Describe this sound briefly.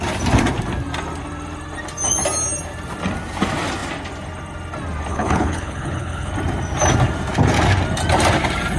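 Automated side-loader garbage truck at work: its diesel engine running and revving while the lifting arm and bins clank and bang, with several short hisses of the air brakes.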